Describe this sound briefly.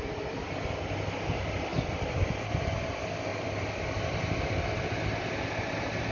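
Street ambience.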